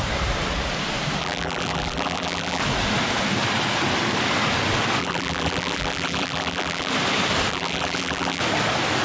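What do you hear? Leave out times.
Muddy flash-flood runoff rushing steadily down a rocky, normally dry desert stream bed after a short, heavy rain shower.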